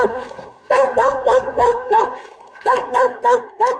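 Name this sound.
dog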